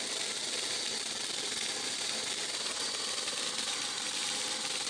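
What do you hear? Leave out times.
Dirt Devil Razor Pet stick vacuum running on carpet with a steady whine.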